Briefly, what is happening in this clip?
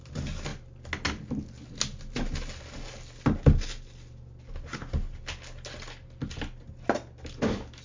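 Sealed cardboard trading-card boxes being handled and opened by hand: a run of knocks and clicks as the boxes are set down and moved, with the crinkle and tearing of plastic and foil wrapping.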